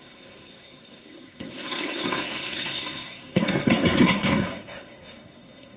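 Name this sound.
pouring liquid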